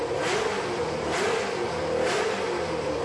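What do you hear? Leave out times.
Williams FW08's Ford Cosworth DFV V8 running with its throttle blipped over and over.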